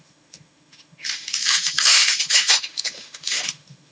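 Trading cards being handled: a run of dry rustling and crinkling that starts about a second in and lasts about two and a half seconds.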